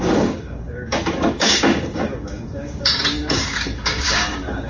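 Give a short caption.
Metal clinks, taps and knocks as a tire-carrier frame and its bolts are handled while the bolts are threaded in by hand.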